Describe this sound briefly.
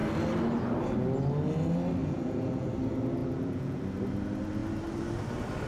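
A group of motorcycles riding past one after another in slow street traffic, mixed with passing cars. Their engines hum steadily, with several swells as vehicles go by.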